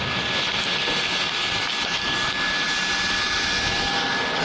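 Vacuum cleaner with its filter removed, sealed in a plastic bag with a second blower drawing on the bag, running steadily as it pumps air out of a large aluminum tank. A thin steady whine rides over the rushing noise and fades near the end.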